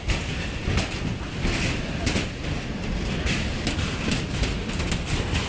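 Busy commuter-rail platform: a crowd's footsteps and clatter over a steady low train rumble.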